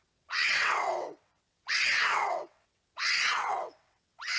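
A puma calling: a run of five harsh cries, each sweeping down in pitch and lasting under a second, coming about once a second.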